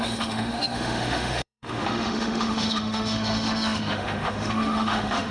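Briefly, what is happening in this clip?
Heavy diesel engine of earthmoving machinery running steadily, with a constant low engine note.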